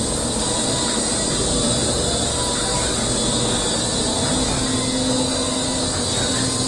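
A 3.5-channel infrared micro RC helicopter in flight, its rotors and small electric motors making a steady high hissing whir. A low steady hum joins in about four and a half seconds in.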